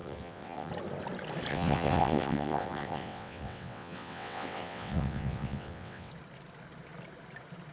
Minnehaha Avenue, Takapuna, Auckland, New Zealand - thorne bay lake outlet
Thorne Bay outflow of Lake Pupuke, lake water flowing into inter-tidal zone